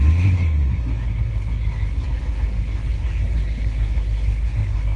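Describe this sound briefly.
Lifted pickup truck's engine idling with a steady low pulsing, swelling louder briefly a few times.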